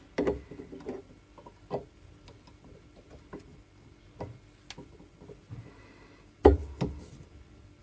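Scattered light metallic clicks and knocks as a tap wrench is handled and lined up against a brass workpiece in a stopped lathe's chuck, with the tailstock drill chuck brought up behind it. One louder knock comes near the end, followed by another shortly after.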